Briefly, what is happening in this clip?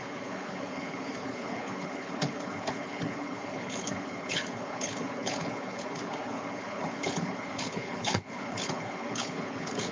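Irregular metal clicks and knocks of hand tools on a dust collector's valve fitting during installation, over a steady machinery hum.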